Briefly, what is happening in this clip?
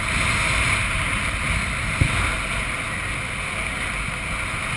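A propeller airplane's engine drones over steady wind rush on the camera microphone, its pitch wavering as it passes.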